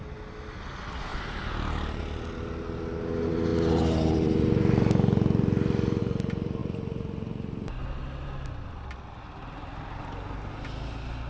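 A motor vehicle's engine running close by, swelling to its loudest about halfway through and cutting off suddenly about seven and a half seconds in, then a lower engine hum.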